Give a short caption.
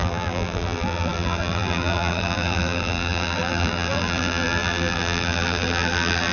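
Jet-powered fire truck's turbine engine winding up at the far end of a drag strip: a high whine that rises slowly and steadily in pitch and grows a little louder, over the murmur of a grandstand crowd.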